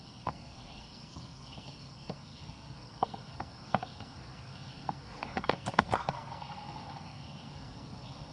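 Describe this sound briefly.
Insects droning steadily in woodland.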